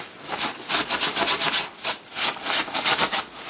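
Scratching on bedsheets: a quick run of rasping strokes on the fabric, about five or six a second, starting about half a second in and stopping near the end.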